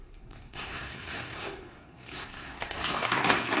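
Paper wrapper layer being torn and peeled off a plastic LOL Surprise Under Wraps capsule, crackling in two bursts: a short one about a second in and a longer one from about two seconds on.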